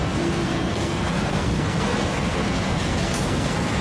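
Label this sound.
freight train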